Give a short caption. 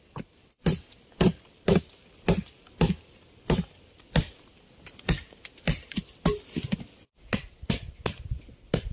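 Machete chopping into wooden sticks.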